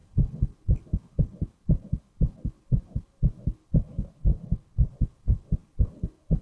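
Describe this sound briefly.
A man's heartbeat, recorded up close: steady, regular low thumps that repeat evenly without a break.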